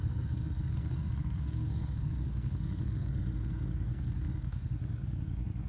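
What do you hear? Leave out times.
Ducati Hypermotard's L-twin engine running steadily, heavy at the low end, with no clear rises or drops in revs.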